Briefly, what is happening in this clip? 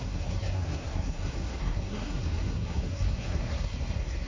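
Intermodal freight train rolling past, its double-stack container cars and trailer flatcars running steadily on steel wheels over the rails, a continuous rumble.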